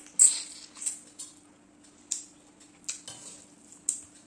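Close-miked eating sounds of prawn curry with rice: a string of sharp, wet smacks and clicks, the loudest about half a second in and the rest spaced irregularly about a second apart.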